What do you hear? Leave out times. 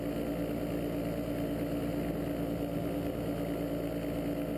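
Engine of an open-frame ultralight aircraft running steadily in cruise flight, a continuous drone with propeller and wind noise.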